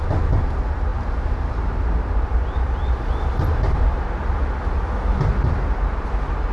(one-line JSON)
{"title": "all the mornings of the ... - feb 19 2013 tue", "date": "2013-02-19 07:59:00", "latitude": "46.56", "longitude": "15.65", "altitude": "285", "timezone": "Europe/Ljubljana"}